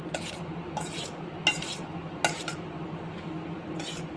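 A spoon stirring and tossing chopped salad in a stainless steel bowl, with about five scrapes and clinks against the bowl's side, over a steady low hum.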